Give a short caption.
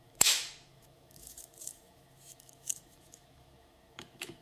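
Handling clicks and plastic snaps from a Parkside PKGA 20-Li C2 cordless combination tool as its multi-sander head is fitted.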